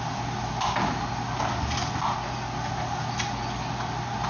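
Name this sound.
cable handling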